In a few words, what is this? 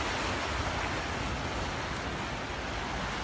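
sea waves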